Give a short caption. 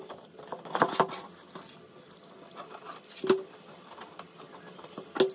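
Hands working with cardboard and fabric on a cutting mat: scattered light taps, knocks and rustles as the burlap-covered box and a cardboard panel are handled and pressed down.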